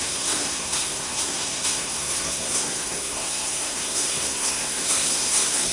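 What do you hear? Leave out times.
Blown-film extrusion machine running: a steady loud air hiss with a machine hum underneath, and a scattering of light knocks.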